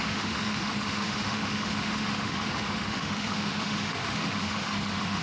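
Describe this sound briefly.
Land Rover Series 109 engine idling steadily.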